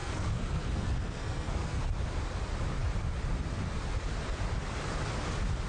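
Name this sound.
sea waves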